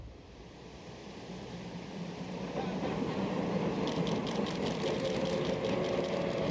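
C58 steam locomotive hauling a train of coaches over a steel truss bridge. The running noise grows louder over the first three seconds, then holds steady, with a fast run of quick beats from about four seconds in.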